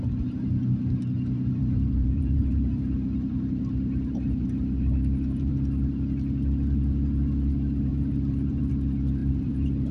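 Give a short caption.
Steady low drone of a car driving at an even speed, heard inside the cabin.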